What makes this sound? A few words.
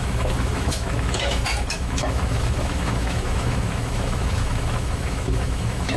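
cooking noodles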